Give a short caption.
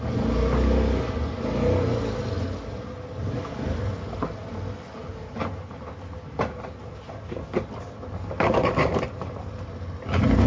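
Cardboard packaging being handled: rustling, scraping and scattered knocks as a product box is pulled out of a cardboard carton and its flaps are opened.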